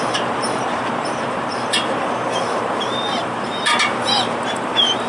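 A few light knocks on an aluminium extension ladder as a dog and a person climb it, about two and four seconds in. Small birds chirp a few times over steady outdoor background noise.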